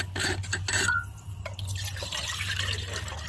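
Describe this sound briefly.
Metal cookware clinking: a utensil tapping and scraping against a camp pot, with liquid sounds, over a steady low hum.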